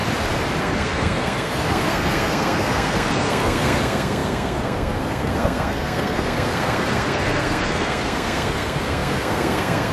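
Surf breaking on a sand beach, mixed with wind on the microphone: a steady, even rush of noise with no distinct events.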